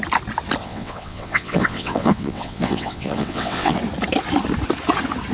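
A pony bobbing for floating apples and carrots in a water trough, its muzzle working in the water with irregular short splashes and snuffles.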